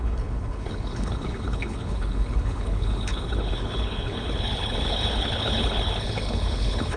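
Water bubbling through a glass dab rig as a long hit is drawn through it. A thin, steady high tone joins about two and a half seconds in, and the bubbling and tone stop abruptly near the end as the hit ends.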